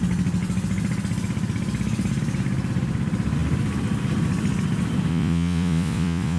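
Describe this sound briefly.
Kubota rice combine harvester's diesel engine running steadily as the machine moves through the field.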